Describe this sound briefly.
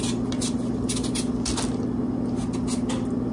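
Paring knife peeling a raw potato by hand: short, irregular scrapes and clicks of the blade cutting through the skin, over a faint steady hum.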